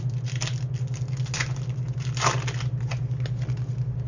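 Panini Contenders football cards being slid through a stack by hand: a few short papery swishes, the loudest about two and a half seconds in, over a steady low hum.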